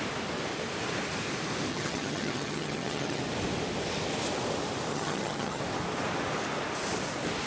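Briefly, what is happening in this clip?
Ocean surf breaking and washing up onto a sandy beach.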